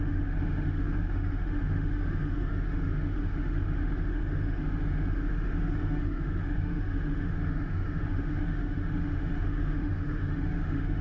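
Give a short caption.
Rotec R3600 nine-cylinder radial engine of a Hatz biplane running steadily in cruise flight, heard with slipstream wind rushing over the wing.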